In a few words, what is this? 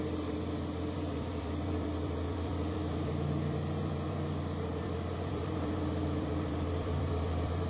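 truck engine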